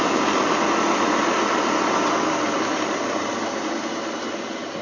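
Schaublin SV52 milling machine's spindle drive and gearing running steadily with the face mill spinning free, then coasting down after being switched off, the sound fading away over the last three seconds.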